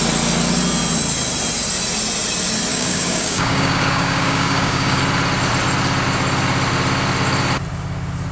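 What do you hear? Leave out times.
Gas engine of a Wood-Mizer LT15 portable bandsaw sawmill running steadily, its note changing abruptly several times.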